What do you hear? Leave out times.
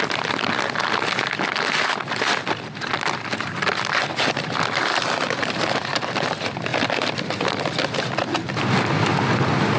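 Paper sack of Iwate cut charcoal rustling as it is opened and handled, with the hard charcoal pieces inside clinking and scraping together in quick, irregular clicks.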